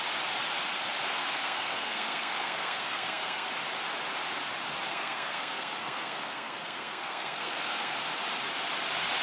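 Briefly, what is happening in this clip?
Heavy rain pouring down in a thunderstorm downpour, a steady rushing that swells a little a couple of times.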